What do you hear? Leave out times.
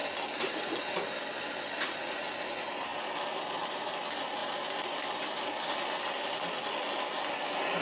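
Handheld propane blowtorch burning with a steady hiss while the egg and oil in the small pan under its flame crackle and pop.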